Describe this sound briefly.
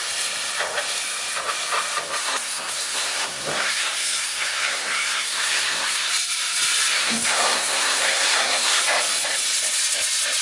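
Pressure washer jet spraying water onto an engine block: a loud, steady hiss whose tone shifts as the spray sweeps across the metal.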